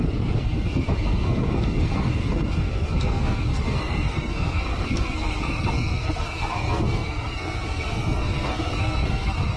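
Wind buffeting an action camera's microphone as a mountain bike rolls over a rough, rocky dirt trail, with steady tyre noise and the bike rattling and knocking over stones.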